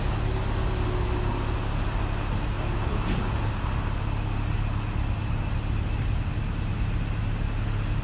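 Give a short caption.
Car engine idling steadily while stopped, a continuous low hum.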